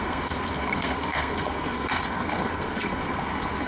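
Eating at the table: a metal spoon clicks and scrapes lightly against a divided plate about half a dozen times, spaced irregularly, over a quiet room.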